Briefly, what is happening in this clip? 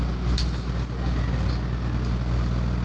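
Steady low mechanical hum.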